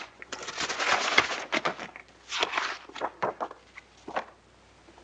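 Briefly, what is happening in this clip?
Paper rustling and crinkling as a document is pulled from an envelope and its sheets unfolded: a few short bursts of rustle with scattered crisp crackles.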